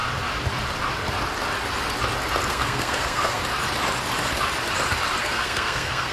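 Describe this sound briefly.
Model railway trains running on the layout: a steady whirr and rumble of the electric motors and wheels on the track, with light clicking from the rails.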